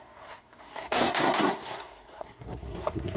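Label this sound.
rifle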